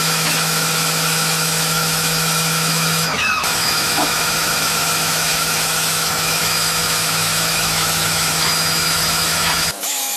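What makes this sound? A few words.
pressure washer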